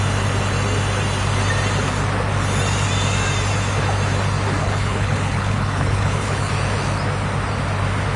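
Steady rush of a fast-flowing salmon river, with a low steady hum beneath it.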